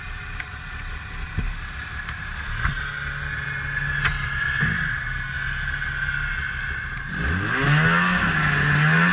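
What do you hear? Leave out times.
Ski-Doo snowmobile engine running under way.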